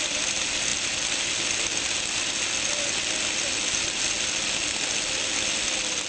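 Motor-driven Lego Technic gearbox running, its plastic gears meshing in a steady, loud whirring clatter. Near the end it drops back to a quieter running as the gear is changed.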